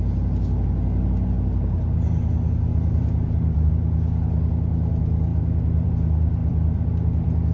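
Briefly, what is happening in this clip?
Truck exhaust through an 8-inch Cherry Bomb glasspack muffler, heard from inside the cab while driving. The engine drones steadily, its pitch stepping up and down a few times as the truck changes speed.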